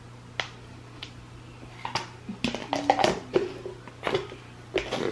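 A spoon scraping and knocking in a plastic food container as salsa is scooped out, then the container's plastic lid pressed on and snapping shut with one sharp click near the end.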